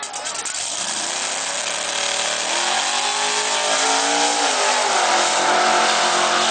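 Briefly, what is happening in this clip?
Fox-body Mustang drag car's engine revving up and accelerating away down the drag strip.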